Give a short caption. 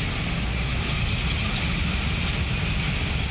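A CC201 diesel-electric locomotive's engine runs as the locomotive pulls away and fades, with wind buffeting the microphone as a low rumble.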